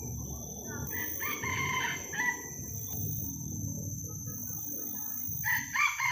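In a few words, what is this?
junglefowl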